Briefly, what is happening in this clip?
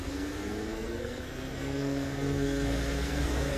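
Street traffic with wind rumbling on the microphone.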